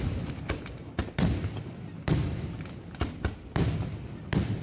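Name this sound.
fireworks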